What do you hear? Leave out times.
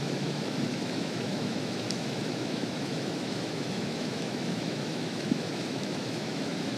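Steady rain falling on a lake's surface, with a few sharper drop ticks here and there.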